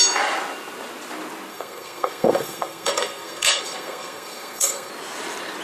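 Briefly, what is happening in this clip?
Beadmaster bead-breaker tyre levers knocking and clinking while being worked on a dual-sport motorcycle tyre. About a dozen sharp knocks come at irregular intervals.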